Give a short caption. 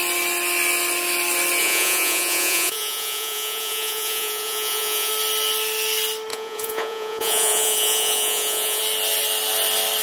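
Table saw on a combination woodworking machine running while its blade cuts a series of notches across a glued-up block of wooden strips fed along the fence. A steady motor whine with a hiss of cutting, shifting in pitch abruptly a few times, with two brief dropouts.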